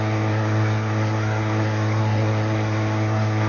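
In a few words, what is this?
tractor engine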